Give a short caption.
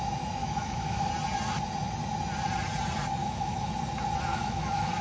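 Handheld rotary tool spinning a Kutzall carbide burr: a steady high whine, with a wavering higher pitch coming and going in short stretches as the burr grinds into the wood.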